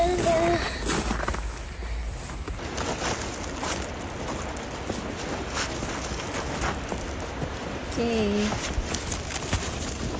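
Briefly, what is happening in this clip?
Gloved hand wiping and scraping snow off a car window.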